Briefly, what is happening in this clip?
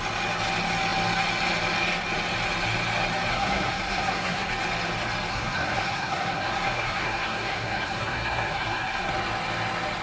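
Large industrial metalworking machine running, a steady mechanical hum with several held tones over a dense noise.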